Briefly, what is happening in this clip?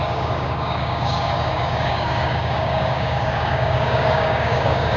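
Several Union Pacific diesel-electric locomotives heading a double-stack container train.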